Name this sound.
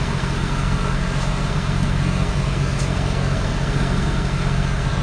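vehicle engine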